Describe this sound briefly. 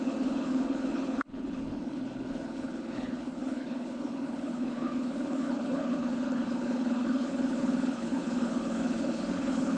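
A loud, steady low drone, like a running motor, with a faint mutter of voices.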